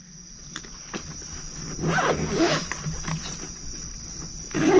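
Zipper of a motorcycle tank bag being worked, with rustling of the bag, over a steady high-pitched drone of night insects.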